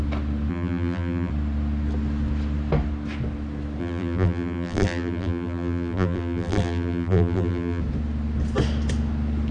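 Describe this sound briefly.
Scattered sharp clicks and knocks of parts and tools being handled.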